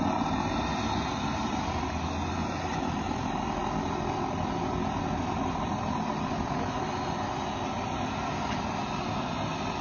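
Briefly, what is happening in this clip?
Hot oil sizzling steadily around dozens of boiled eggs deep-frying together on a wide flat pan.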